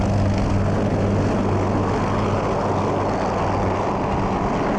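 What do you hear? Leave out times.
Marine Corps AH-1Z Viper and UH-1Y Venom helicopters running close by and lifting off. Their four-bladed rotors and twin turboshaft engines make a loud, steady thrum and turbine noise, over a steady low hum.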